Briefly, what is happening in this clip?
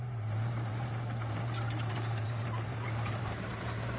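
Komatsu D31P crawler bulldozer's diesel engine running under load as it pushes earth and rock fill, a steady low drone with irregular clanking and rattling from the tracks and the rocks throughout.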